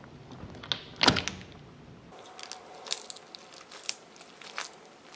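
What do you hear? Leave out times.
Homemade balloon stress ball being pressed and squeezed by hand, giving quiet, irregular crunching clicks from its putty filling with small seashells inside.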